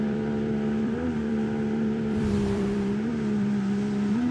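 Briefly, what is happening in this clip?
Jet-drive outboard motor pushing an inflatable boat up through rapids at steady high revs.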